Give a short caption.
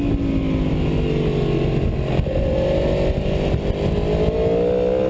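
Aprilia Tuono V4's V4 engine at full track pace, its pitch climbing through several upshifts with a sudden drop at each change.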